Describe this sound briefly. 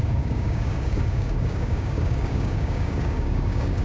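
Steady low rumble inside a car driving through a rainstorm, with the hiss of tyres on a wet road and rain on the windscreen.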